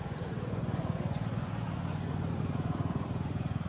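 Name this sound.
ambient hum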